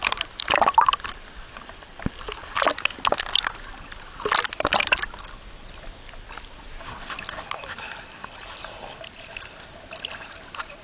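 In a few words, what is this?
water splashing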